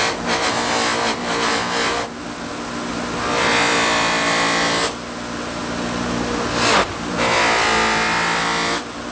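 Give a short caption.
Bench buffer (bench grinder with a buffing wheel) running with a steady motor hum, while a polishing compound bar and the steel knife blade are pressed against the spinning wheel in repeated scraping passes.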